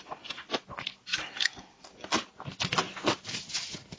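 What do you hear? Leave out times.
Close-miked slurping of stir-fried noodles and wet chewing: a long series of short, irregular slurps, some drawn out, with quieter chewing between.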